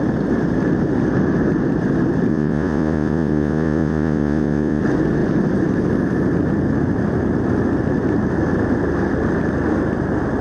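Honda XR 150 motorcycle being ridden at a steady pace: a steady, dull rumble of its single-cylinder engine mixed with wind and road noise on the bike-mounted camera's microphone.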